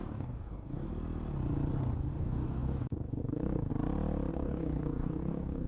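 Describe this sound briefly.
Dirt bike engine heard up close from the rider's own bike, revving up and down again and again as it climbs over rock, with clattering and scraping from the rocky ground.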